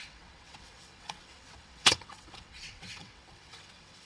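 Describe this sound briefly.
Handling of a plastic universal tablet holder and an iPad: a string of sharp clicks and knocks with light rattling as its arms are adjusted and the tablet is fitted in and taken out.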